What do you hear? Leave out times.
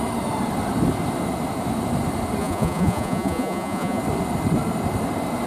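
London Overground Class 378 electric train rolling slowly over the points into the platform.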